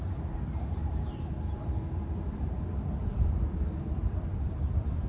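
Wind buffeting the microphone in a steady low rumble, with a bird giving a quick run of short, high chirps that fall in pitch in the middle.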